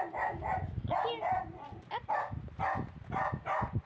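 A small puppy yapping repeatedly: about a dozen short, high barks, in quick clusters with brief gaps between them.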